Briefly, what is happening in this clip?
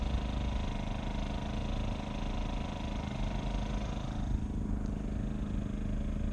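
A boat's engine running steadily with a low, even drone.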